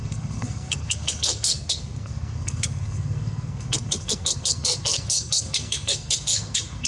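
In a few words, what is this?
animal calls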